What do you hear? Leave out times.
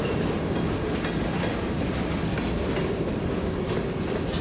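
Freight cars of a mixed freight train rolling past close by. Their steel wheels keep up a steady rumble on the rails, with scattered clicks and clacks as the wheels cross rail joints.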